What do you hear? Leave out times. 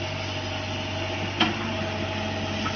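Komatsu PC75US mini excavator's diesel engine running steadily while it digs into an earth bank, with five sharp knocks from the working bucket and arm spread through.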